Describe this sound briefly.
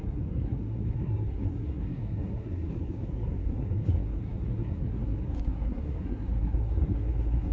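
Low, steady rumble of a car driving on the road, slowly growing louder.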